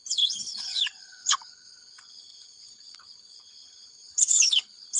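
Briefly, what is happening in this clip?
Baby Asian small-clawed otter squeaking in several bursts of shrill, sharply falling chirps.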